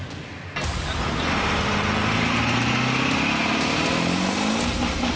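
Vehicle engine revving up: it comes in abruptly about a second in, then climbs steadily in pitch for several seconds before holding high near the end.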